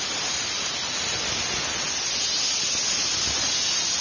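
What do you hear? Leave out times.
CNC plasma cutter's torch cutting steel plate: a steady, high-pitched hiss of the plasma arc and its air jet, with no change in level.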